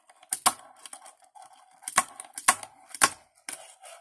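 A fingerboard doing ollies on a wooden table: about five sharp clacks as the tail pops and the board lands, with the small wheels rolling on the tabletop in between.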